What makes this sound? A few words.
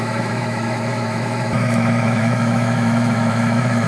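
gas torch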